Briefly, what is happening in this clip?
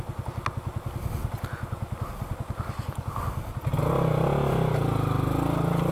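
Yamaha R15 V3's single-cylinder engine idling with an even pulse.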